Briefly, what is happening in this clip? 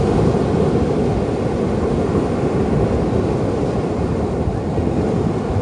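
Small sea waves breaking and washing up a sandy shore.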